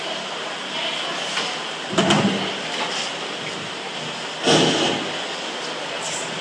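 A handheld microphone being handled as it is passed from one person to another, giving two loud bumps, about two and four and a half seconds in, over steady background noise.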